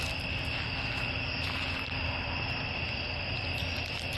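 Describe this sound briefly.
Crickets chirping steadily in a continuous high trill, over a low steady hum and a few faint clicks.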